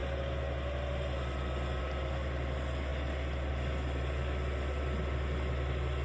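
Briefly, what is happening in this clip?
Caterpillar D6G crawler bulldozer's diesel engine running steadily under load as the dozer pushes wet soil.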